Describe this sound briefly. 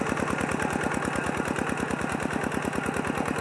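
Single-cylinder diesel engine of a two-wheel walking tractor running steadily under load as it pulls a plough through a flooded rice paddy, with a fast, even thudding beat.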